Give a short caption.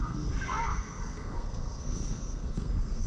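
A few short rising-and-falling animal calls, single and in quick runs, over a steady low rumble, with a faint high tone coming and going.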